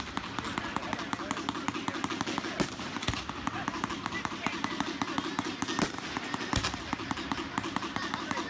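Fireworks display: a rapid, unbroken stream of pops and crackles as many shells launch and burst, with a few louder bangs scattered among them.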